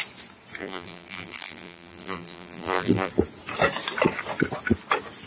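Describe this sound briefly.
Bee smoker being prepared: dry fuel rustling and crackling as it is handled and stuffed into the metal smoker can, with scattered sharp clicks.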